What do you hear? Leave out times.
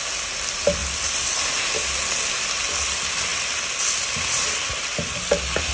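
Onion, garlic, mushrooms and green pepper sizzling in oil in a frying pan, a steady hiss, as dry white rice is tipped in. A few light knocks of a wooden spatula against the pan.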